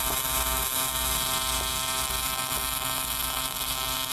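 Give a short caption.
AC TIG welding arc on 1/8-inch aluminum at a fixed 125 amps from a trigger switch.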